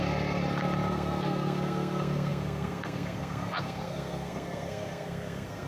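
Motor vehicle engine humming and fading steadily away, with two short sharp clicks about two and a half and three and a half seconds in.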